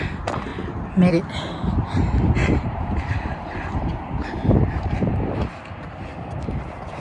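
Footsteps on a dirt trail, a few steps a second, over a fluctuating low rumble on the microphone, with a short spoken phrase about a second in.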